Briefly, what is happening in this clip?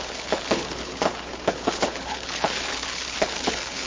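Aerial fireworks going off: a crackling hiss.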